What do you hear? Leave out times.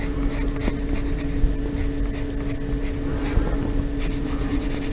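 Colored pencil shading on coloring-book paper: quick, continuous scratchy back-and-forth strokes as colour is built up around the edges of an area. A faint steady hum runs underneath.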